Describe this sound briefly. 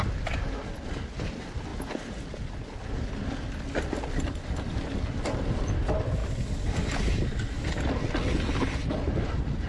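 Wind buffeting the microphone of a camera carried on a moving bicycle, a steady low rumble with frequent short rattles and clicks from the bike over rough ground.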